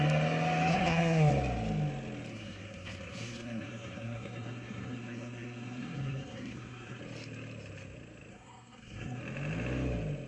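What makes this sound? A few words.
truck engine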